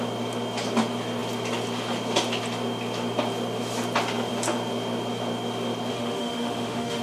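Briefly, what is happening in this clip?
A steady low hum with a thin high-pitched whine over it, broken by a few faint short clicks.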